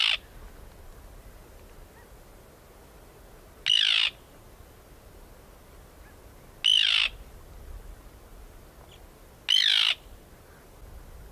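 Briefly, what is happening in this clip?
Arctic terns calling.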